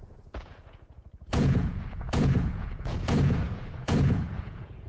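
Artillery fire: four heavy blasts in quick succession, about one a second, each with a low rumbling tail, after a faint crack.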